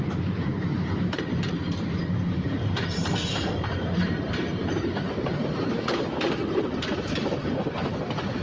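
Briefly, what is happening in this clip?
Bangladesh Railway intercity passenger coaches rolling past close by, their wheels clattering over the rail joints in a steady run of clicks.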